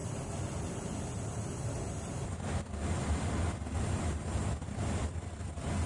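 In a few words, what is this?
jet engine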